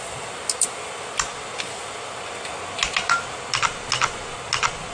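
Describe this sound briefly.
Keystrokes on a computer keyboard: a few single clicks.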